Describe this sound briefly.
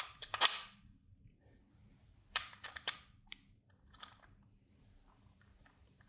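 Irregular sharp clicks and taps from socket screws and a clear acrylic sheet being handled, some coming in quick clusters with quiet gaps between them.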